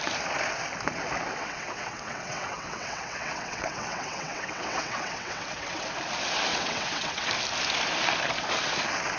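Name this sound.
ambient noise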